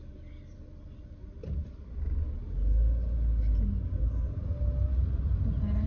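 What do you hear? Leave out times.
Low rumble of a car's engine and road noise heard from inside the cabin as the car drives along.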